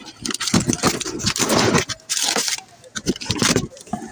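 Cardboard delivery carton being opened by hand: packing tape tearing, cardboard flaps scraping, and plastic snack bags crinkling inside, in irregular bursts.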